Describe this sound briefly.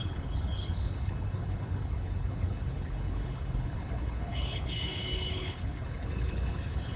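Slow road traffic of cars and trucks passing close.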